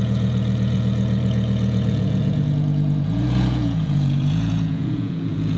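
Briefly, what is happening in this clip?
Supercharged Lamborghini Huracán V10 with a titanium exhaust.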